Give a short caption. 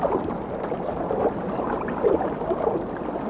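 Muffled underwater ambience: soft gurgling and bubbling of moving water, with short bubbly chirps scattered through it.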